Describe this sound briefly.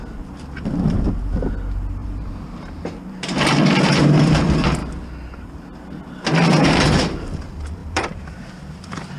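A metal electric stove scraping and scuffing across the floor as it is shifted away from the wall, in about five separate noisy shoves with quieter shuffling between.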